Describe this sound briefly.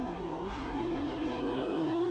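600cc micro sprint engine running hard at high revs in a dirt-track race. The pitch rises and falls as the throttle opens and lifts, with deeper dips as it goes into the turns.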